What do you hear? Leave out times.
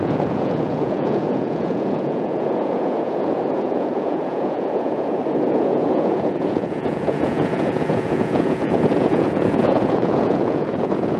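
Steady rushing noise of a vehicle under way, with wind on the microphone, swelling and easing slightly.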